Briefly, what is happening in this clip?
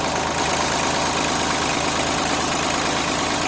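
The four-cylinder diesel engine of a 1990 Laymor 6H sweeper idling steadily.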